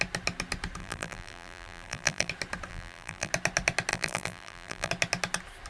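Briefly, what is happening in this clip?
Hand file rasping across the edge of a wooden spoon blank in repeated strokes, each stroke a quick run of gritty clicks, with short pauses between strokes. This is the rough shaping of the scoop's curved sides.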